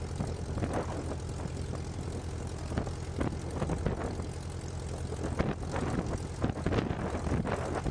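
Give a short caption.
Light single-engine propeller airplane's piston engine running at low taxi power: a steady, even drone with the beat of the propeller.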